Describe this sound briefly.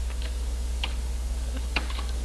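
Computer keyboard keys being typed: scattered, irregular keystrokes entering a short command, over a steady low hum.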